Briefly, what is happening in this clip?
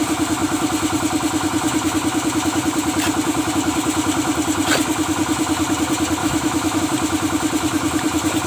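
A steady mechanical drone like a small engine running at idle, with an even pulsing beat throughout.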